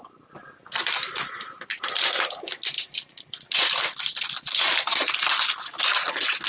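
Hockey card pack's wrapper crinkled and torn open by hand: a run of crackling rustles starting about half a second in, loudest around the middle and just before the end.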